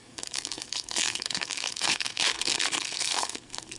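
Foil wrapper of a Pinnacle Mint hockey card pack being torn open and crinkled by hand: a run of crackles with the loudest rips a little after a second in and again around two seconds in, quieting near the end.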